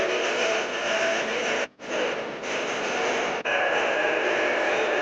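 A film teaser's soundtrack playing: a dense, noisy mix that cuts out abruptly for a moment twice, about one and a half and three seconds in.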